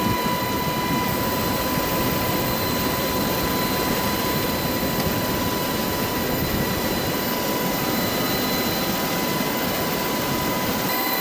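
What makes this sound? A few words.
machine gun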